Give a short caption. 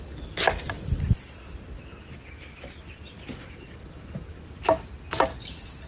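Chef's knife cutting red onion, red bell pepper and leafy greens on a wooden cutting board: sharp single knocks of the blade on the board at uneven intervals.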